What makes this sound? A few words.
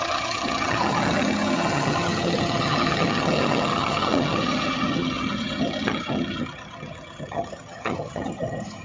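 backhoe loader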